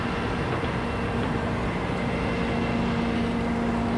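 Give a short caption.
City street traffic noise, steady and loud.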